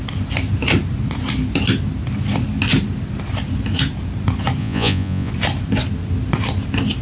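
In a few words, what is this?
trading cards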